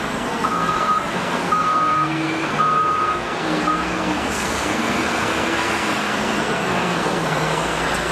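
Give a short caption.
Cat 972M wheel loader's Cat C13 diesel engine running, its revs rising and falling as it digs and carries sand.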